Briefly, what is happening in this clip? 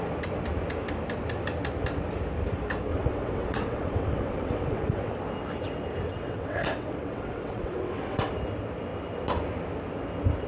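Short sharp clicks and light clinks.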